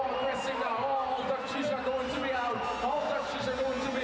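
A male race announcer's voice calling the race over the arena's public address, talking continuously.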